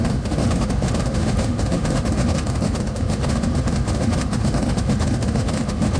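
Supercharged 18-cylinder twin-row Curtiss-Wright R-3350 radial aero engine running steadily and loudly, a rapid stream of exhaust pulses.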